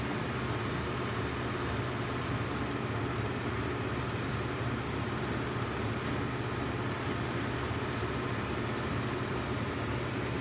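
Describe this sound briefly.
John Deere 5405 tractor's diesel engine running steadily at road speed, heard from the driver's seat: an unchanging low drone with a noisy rush over it.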